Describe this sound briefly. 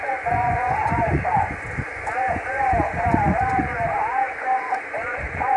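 The other station's voice, received on the 23 cm (1296 MHz) band by an ADALM-Pluto SDR and played through the laptop: thin, band-limited radio speech over a steady noise floor, giving its reply in the contest contact. Gusts of wind rumble on the microphone on and off.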